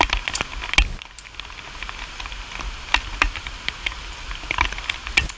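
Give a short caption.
Irregular clicks and knocks over a low wind rumble during a zipline ride.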